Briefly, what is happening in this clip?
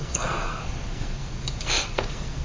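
Scattered, irregular clicks of a computer keyboard and mouse over a steady low hum.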